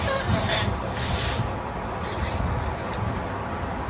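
Short hissing bursts of breath and air as a woman blows up a rubber balloon, with a low rumble under them.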